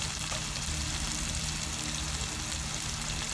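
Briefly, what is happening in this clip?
Chopped onion and tomato frying in oil in a frying pan, a steady sizzle.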